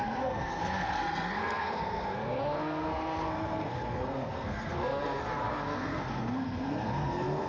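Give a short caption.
Racing car engines revving hard and dropping back again and again as the cars are driven on the track, several rises overlapping.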